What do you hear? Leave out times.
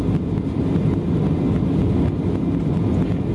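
Steady, deep cabin roar of an Embraer E190 climbing after takeoff: its GE CF34-10E turbofan engines and the rushing airflow, heard from inside the passenger cabin.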